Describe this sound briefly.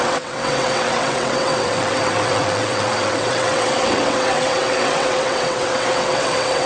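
Steady mechanical whir with a constant hum and a faint high tone, unchanged in level throughout.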